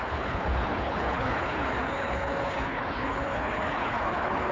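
Steady road traffic noise: a continuous hiss and low rumble of passing vehicles.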